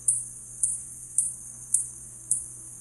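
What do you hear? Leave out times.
Spotted bat echolocation calls.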